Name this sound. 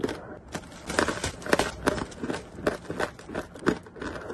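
chalk chewing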